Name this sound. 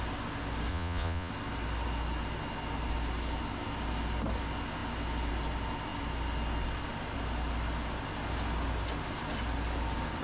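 machine hum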